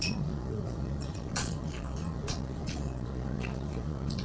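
Close-up eating sounds of spaghetti carbonara being slurped and chewed, with a few sharp clicks of a fork against a small ceramic bowl, over a steady low hum.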